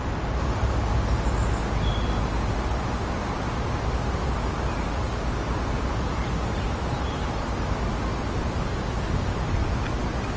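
Countryside ambience: a steady low rumble and hiss, with insects buzzing and a few faint, short bird chirps.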